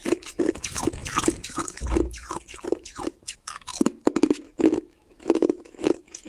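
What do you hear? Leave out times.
Hard clear ice being bitten and chewed close to the microphone: rapid, dense crunching and cracking of the ice between the teeth.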